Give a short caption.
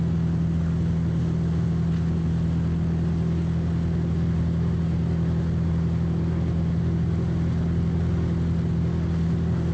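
Motorboat engine running steadily at a constant speed as it tows a wake surfer, a steady low drone over the rush of the churning wake.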